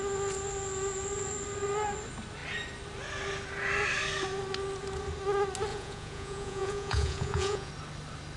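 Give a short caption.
A flying insect buzzing near the microphone.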